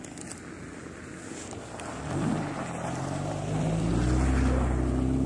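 Car engine revving as the car pulls away close by on a snowy lot. Its pitch climbs from about two seconds in, then holds high and loud. The high revving is what the onlooker puts down to a learner driver.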